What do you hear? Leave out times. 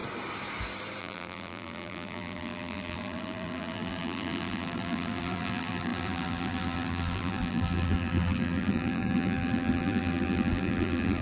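Vacuum cleaner drawing the air out of a vacuum storage bag packed with stuffed toys through the hose at the bag's valve.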